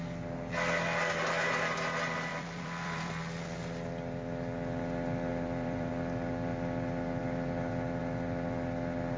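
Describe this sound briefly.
Tractor engine running at about 1300 rpm and driving a Trapp TRF-800 forage chopper through its PTO, a steady drone. Over it come about four loud bursts of chopping as sugarcane stalks are fed in, with the note dropping slightly around the later bursts.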